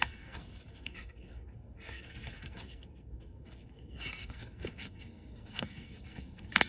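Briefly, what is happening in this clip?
Paper and card packaging being handled: rustling, scraping and crinkling as a printed leaflet and a card insert are turned over and unfolded, with scattered short taps and clicks.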